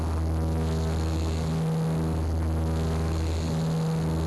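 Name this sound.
turboprop engine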